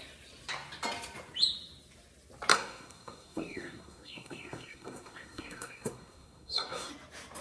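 Scattered kitchen handling noise: a few sharp knocks and clinks from a stainless steel mixing bowl, a knife and a plastic storage container being handled, with several short high squeaks in between.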